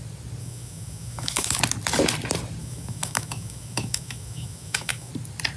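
A quick run of light clicks and taps about one and a half seconds in, the sharpest near the middle, followed by a few scattered single clicks, over a low steady hum.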